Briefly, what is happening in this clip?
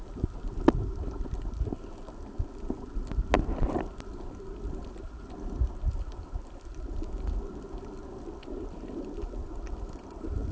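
Muffled underwater sound heard from a camera held below the surface: a low, wavering rumble and swish of water.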